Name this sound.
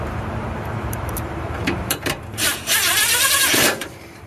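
power driver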